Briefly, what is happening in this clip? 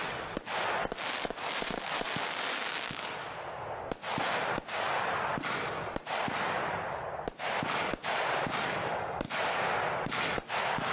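Bright Sky Fireworks 'Pyrotastic' 70-shot firework cake firing.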